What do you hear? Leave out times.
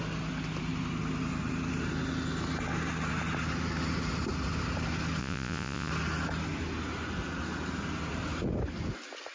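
Chevrolet Silverado 5500HD's 6.6-litre Duramax V8 turbo-diesel idling steadily, with a few light knocks.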